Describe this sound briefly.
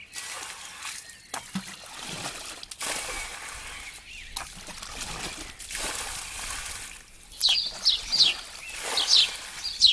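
White plastic bucket scooping muddy water from a shallow ditch and flinging it out, over and over: repeated sloshing and splashing as the pool is bailed dry.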